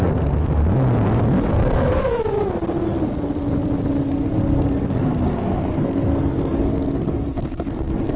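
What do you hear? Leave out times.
FPV quadcopter's motors and propellers heard over its onboard microphone, mixed with heavy wind rush. The motor whine changes pitch with the throttle.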